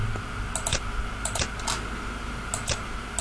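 Computer mouse button clicking while checkboxes are ticked: about five sharp single clicks, spaced half a second to a second apart.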